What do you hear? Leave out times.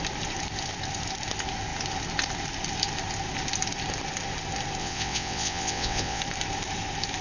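Panko-breaded potato salad ham cutlets shallow-frying in oil in a frying pan.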